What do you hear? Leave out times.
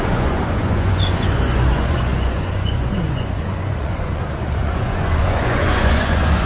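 Street traffic.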